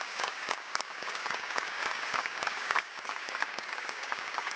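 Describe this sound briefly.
Concert-hall audience applauding.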